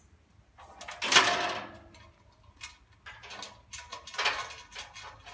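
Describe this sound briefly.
Metal clanks and rattles from a mobile work platform's folding guardrails being handled.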